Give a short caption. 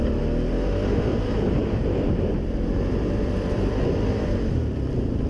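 Polaris Sportsman 570 ATV's single-cylinder engine running under throttle while being ridden, driving through a CVT fitted with an EPI clutch kit. Its pitch rises and falls as the throttle is worked, with wind noise on the microphone.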